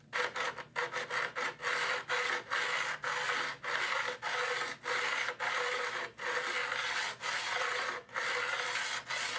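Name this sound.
blade sharpening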